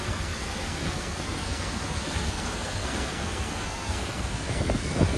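Seljalandsfoss waterfall close by, a steady, even rush of falling water and spray. Wind buffets the microphone in a few low gusts near the end.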